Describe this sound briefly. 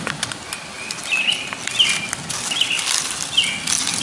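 Outdoor woodland ambience: a bird gives short chirping notes, repeated at irregular intervals, with scattered light clicks.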